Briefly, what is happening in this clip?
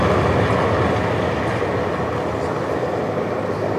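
A loud rushing rumble from the projection show's soundtrack.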